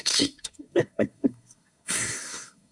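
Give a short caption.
Handling noise as wooden boards are moved about on a table: a series of light knocks and thumps.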